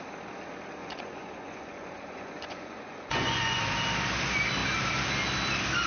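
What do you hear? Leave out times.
A crane's diesel engine running steadily at a roadside truck recovery.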